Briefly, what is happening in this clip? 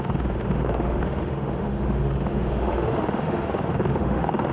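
Helicopter hovering overhead, its rotor chop and engine running steadily and loud throughout.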